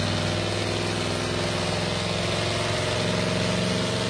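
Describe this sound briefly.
Car engine running steadily at low revs on a chassis dyno, an even low drone with little change in pitch.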